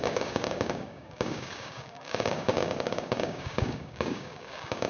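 Aerial fireworks display: shells bursting in a rapid string of bangs and crackles, with one of the sharpest bangs about one and a half seconds in.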